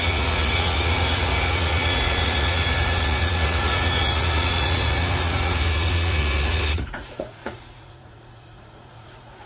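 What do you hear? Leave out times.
Several power tools cutting plywood at once: a circular saw, a router and a table saw, with dust-extractor suction.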